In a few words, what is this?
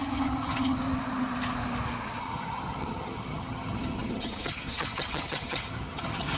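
nail gun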